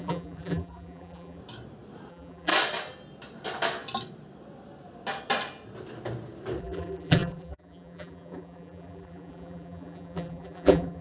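Metal wire dish rack and dishes clattering as they are handled and set down: a string of separate sharp clanks and knocks, the loudest near the end.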